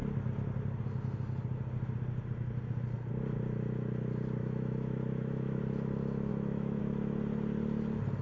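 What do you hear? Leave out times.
Motorcycle engine running while riding in traffic.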